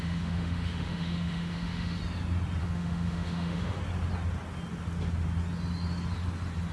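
Steady low hum of a vehicle engine running, with faint high chirps over it and a brief click near the end.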